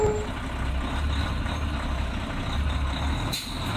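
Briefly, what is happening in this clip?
Heavy dump trucks driving by on a wet street: diesel engines running with tyre hiss on the slush.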